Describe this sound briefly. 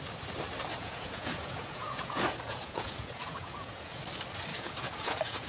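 Hands scraping and patting dry, crumbly soil while a plastic pipe trap is pressed into a hole.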